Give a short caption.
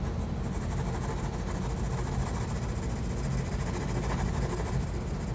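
Graphite pencil faintly shading on drawing paper over a steady low hum.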